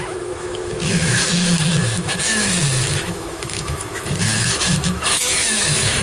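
Holographic mylar tinsel rasping and crinkling in uneven bursts as it is wound turn by turn around a fly's body on the hook, rubbing through the fingers under tension. A faint low wavering hum runs beneath it.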